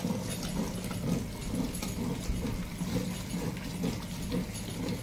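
Tabletop stone wet grinder running: a steady motor hum with a rough, repeating churn as the stone roller turns through thick, oily red chilli paste, grinding pandu mirchi pickle.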